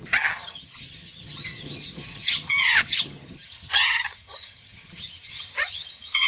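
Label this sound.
parrot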